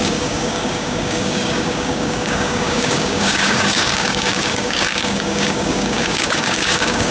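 Steady hum of a plastic film blowing machine's motor-driven take-up rollers. From about three seconds in come irregular bursts of crackling and rustling plastic film as it is handled at the rollers, the sharpest near the end.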